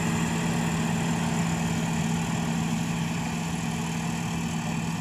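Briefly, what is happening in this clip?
Rice combine harvester's diesel engine running steadily as it cuts through the paddy, growing slightly fainter as the machine moves away.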